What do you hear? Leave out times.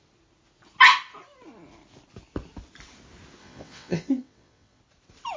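Puppy barking, yipping and whining at his own reflection in a mirror, which he takes for another dog.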